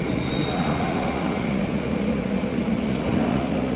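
Tokyo Metro Hibiya Line electric train pulling away from the platform. Wheels rumble steadily on the rails under a low motor whine that rises in pitch as the train accelerates.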